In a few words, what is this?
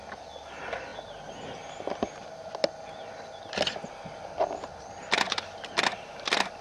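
grass rustling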